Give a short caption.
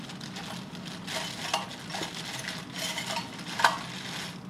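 Small stainless steel toy pots and lids clinking against each other as they are handled and set down, with a clear plastic bag crinkling. A few sharp clinks stand out.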